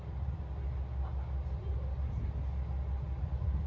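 KiHa 120-series diesel railcar's engine idling at the platform, a steady low rumble.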